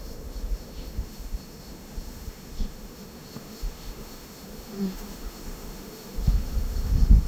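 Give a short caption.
Honeybees buzzing among the hives, with a fast, even high-pitched pulsing throughout.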